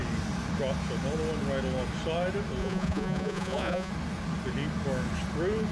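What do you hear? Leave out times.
Steady low roar of a glassblowing studio's gas burners, with a hand torch in use on the hot glass.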